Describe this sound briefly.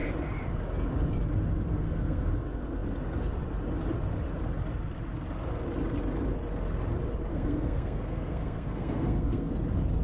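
A fishing boat's engine running steadily, with wind rumbling on the microphone.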